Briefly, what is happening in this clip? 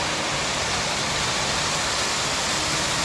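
Waterfall.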